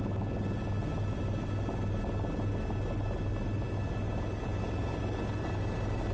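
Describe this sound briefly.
Helicopter heard from inside the cabin: a steady, loud rotor beat with a thin, high turbine whine running over it.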